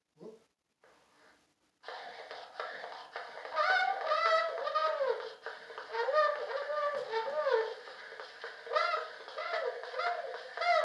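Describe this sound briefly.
Gillette tinfoil phonograph, hand-cranked, playing back a man's recorded voice from aluminum foil through its paper horn. The voice comes out thin.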